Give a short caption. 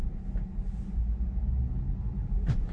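Low, steady rumble of a Tesla Model Y rolling slowly through a parking lot as it drives itself under Smart Summon.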